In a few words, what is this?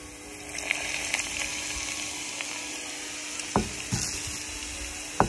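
sizzling oil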